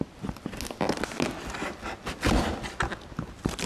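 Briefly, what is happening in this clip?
Scissors slicing through the packing tape on a cardboard shipping box.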